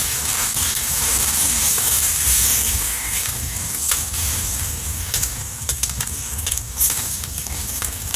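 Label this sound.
sizzling pot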